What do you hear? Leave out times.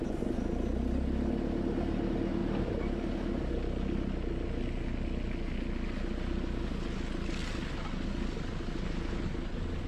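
Nissan Patrol Y61 4x4 engine running steadily as it drives slowly along a dirt forest track, a continuous low drone.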